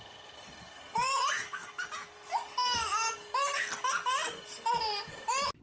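A baby laughing hard: a rapid series of high-pitched laughs that starts about half a second in and breaks off suddenly just before the end.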